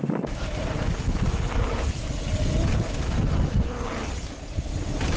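Mountain bike descending a dirt trail, heard from a helmet camera: tyres rolling over dirt, the bike rattling, and wind on the microphone. About half a second in, the sound changes abruptly from sharp rattles to a denser, deeper rumble.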